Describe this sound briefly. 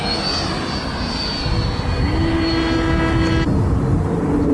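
Freewing F-4D Phantom RC jet's 90 mm electric ducted fan whining in flight.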